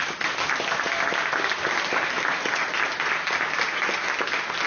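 Audience applauding, starting all at once and carrying on steadily.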